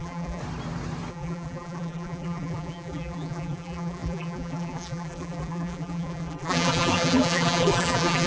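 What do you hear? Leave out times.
Low, quiet outdoor background with a few light clicks.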